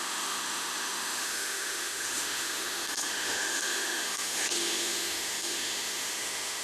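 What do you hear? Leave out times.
Electric dog-grooming clipper running with a steady buzz as it shaves a schnauzer's throat and chest against the grain.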